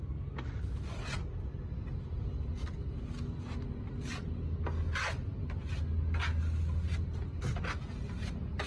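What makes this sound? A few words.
putty knife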